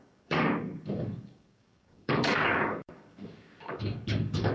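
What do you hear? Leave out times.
Foosball table in play: the ball is struck by the plastic figures and the rods knock against the table, making a run of sharp, irregular knocks and bangs with short ringing tails.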